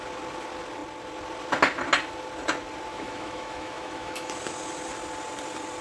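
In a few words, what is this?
angle grinder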